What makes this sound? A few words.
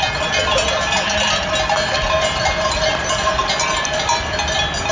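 sheep bells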